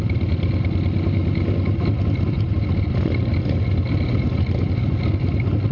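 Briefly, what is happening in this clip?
Motorcycle engine running steadily at a slow cruise, heard close up from on board the bike, with other motorcycles running just ahead. The engine pitch shifts a little in places.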